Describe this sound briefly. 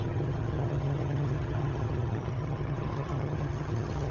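Bus SLN 12402's engine heard from inside the passenger saloon while driving.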